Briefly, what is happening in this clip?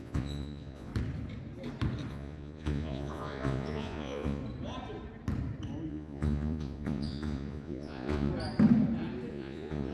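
Basketball game in a gymnasium: the ball bouncing on the hardwood court and spectators talking, with short high squeaks.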